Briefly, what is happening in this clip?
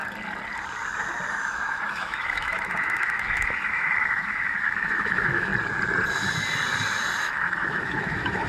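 Underwater recording of scuba divers breathing through regulators.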